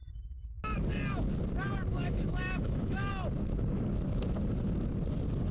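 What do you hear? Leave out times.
Inside a car caught in a tornado, a steady low rumble of wind against the cabin, with sharp knocks of debris striking the body and the cracked windshield.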